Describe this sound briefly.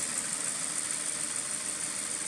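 Honda S2000 AP1's F20C 2.0-litre VTEC inline-four idling steadily, heard from the open engine bay.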